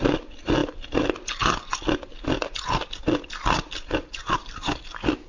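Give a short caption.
Thin sheets of ice being bitten and chewed close to the microphone: steady, rapid crunching and cracking, with a few louder snapping bites.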